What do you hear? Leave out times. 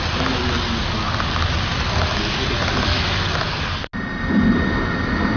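HO scale model trains running on the layout track: a steady rush and clatter of wheels on rail.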